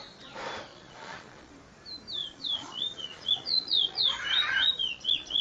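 Trinidad bullfinch (chestnut-bellied seed-finch) singing a fast run of short, high, slurred notes, about four or five a second, starting about one and a half seconds in.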